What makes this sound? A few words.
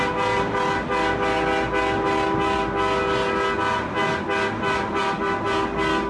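truck horn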